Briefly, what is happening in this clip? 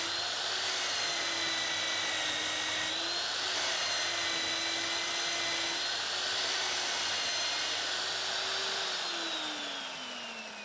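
Small handling clicks and knocks.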